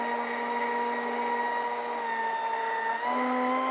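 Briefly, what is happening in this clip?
Twin electric motors and propellers of an RC model plane whining steadily in flight, heard from on board. The pitch sags a little.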